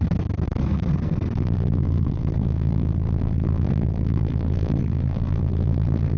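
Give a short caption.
City bus engine running at a steady pitch, heard from inside the bus while it travels at an even speed.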